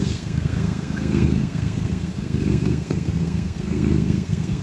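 Domestic cat purring softly, a low rumble that swells and fades in a slow, even rhythm with each breath in and out.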